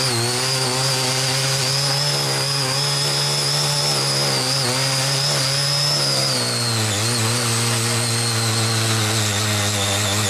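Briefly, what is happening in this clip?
Small engine of a CY50 garden tiller running steadily under load while tilling.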